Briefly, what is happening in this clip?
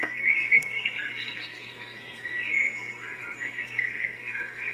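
NURSAL sound machine playing its built-in tracks through its small speaker.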